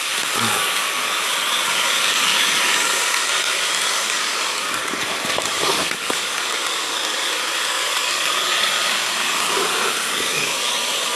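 Bachmann Toby model locomotive's small electric motor whirring steadily as it runs at slow speed along the track, with two sharp clicks about five and a half seconds in.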